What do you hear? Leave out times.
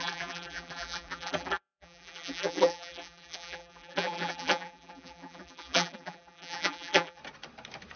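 Irregular clicks, knocks and scraping from handling the plastic and metal case of an HP all-in-one computer and driving its screws back in with a hand screwdriver.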